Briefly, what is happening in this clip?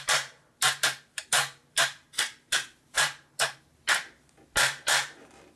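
Hammer blows on a threaded steel part with nuts run onto it to protect the threads, beating it straight.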